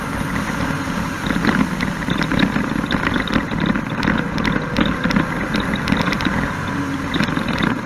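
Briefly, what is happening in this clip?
Can-Am Spyder F3-S's Rotax 1330 inline three-cylinder engine running under way, its pitch rising and falling with speed, heard from an onboard camera with wind buffeting the microphone.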